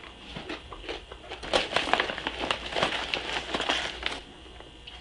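Lay's potato chip bag crinkling and rustling as a hand reaches into it for a chip, a dense run of crackles lasting about two and a half seconds from near the middle.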